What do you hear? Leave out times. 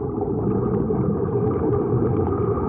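Underwater sound beside sea-walk helmets fed with air from the surface.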